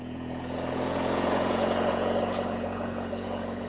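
BMW motorcycle running at low road speed, picking up a little speed, with a steady low engine note under a rush of wind and road noise that swells about halfway through and then eases.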